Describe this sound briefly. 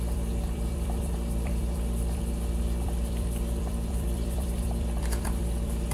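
Onion-tomato masala paste sizzling as it fries in oil in a kadai, a fine steady crackle over a steady low hum.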